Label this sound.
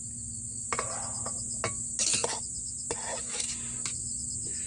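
camp stove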